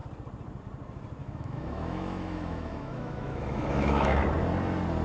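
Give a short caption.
Yamaha XSR155's single-cylinder engine under way.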